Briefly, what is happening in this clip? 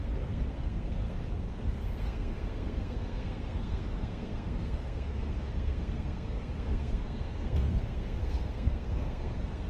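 Steady engine and road rumble from a coach bus driving at speed.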